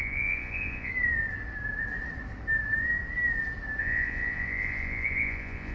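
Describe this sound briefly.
A person whistling a slow, wandering tune, one clear note at a time with slides up and down between notes.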